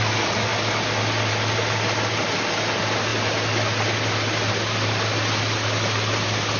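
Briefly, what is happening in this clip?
Small waterfalls splashing into a shallow rocky pool: a steady rush of falling water with a low hum underneath.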